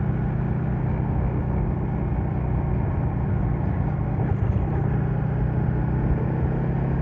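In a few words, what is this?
motorcycle engine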